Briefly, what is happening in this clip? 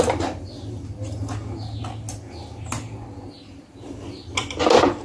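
Sharp metallic clicks and small ticks of a hand tool working a Seeger circlip on the gearbox shaft of a Gilera 200 motorcycle engine, as the clip is pried open without circlip pliers.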